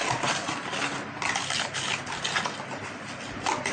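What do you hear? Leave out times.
Chocolate cake batter being stirred in a plastic mixing bowl: a utensil scraping and clicking against the bowl.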